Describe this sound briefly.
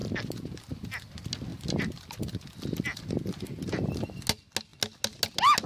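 A pair of bullocks pulling a rekla racing cart at a trot, their hooves clopping rapidly on asphalt over the rumble of the cart and wind on the microphone.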